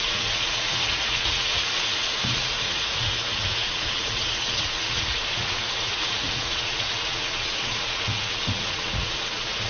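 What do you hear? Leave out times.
Stir-fry filling of chicken, bacon and vegetables in soy sauce sizzling steadily in a hot pan, with irregular soft knocks of the spatula stirring it. The filling is just starting to soften.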